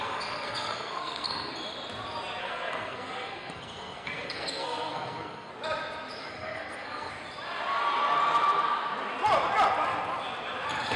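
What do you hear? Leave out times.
Basketball being dribbled on a hardwood gym floor, with players and spectators calling out and echoing in a large gymnasium.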